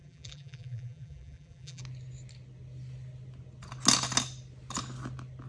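Hands handling unboxing packaging: a few small clicks and rustles, then a loud crinkling burst about three and a half seconds in and a shorter, softer run of crinkles about a second later, over a low steady hum.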